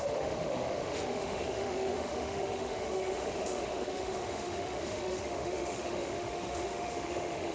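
Singapore MRT train running, heard from inside the passenger car: a steady rumble with a faint motor whine that steps down in pitch about a second in, the noise easing slightly toward the end.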